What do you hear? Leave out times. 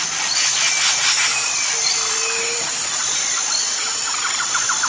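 Outdoor nature ambience: a steady, high, evenly pulsing insect trill runs throughout, with birds chirping here and there. A rapidly pulsing call in a lower register comes and goes several times.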